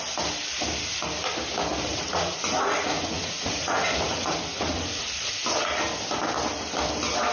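Chopped onions sizzling in hot oil in a metal kadai while a metal spoon stirs them. The spoon scrapes and clinks against the pan at irregular moments over a steady frying hiss, as the onions are sautéed.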